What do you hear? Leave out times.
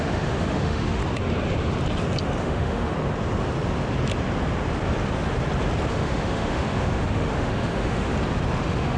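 Steady, unbroken rushing of water, with wind on the microphone.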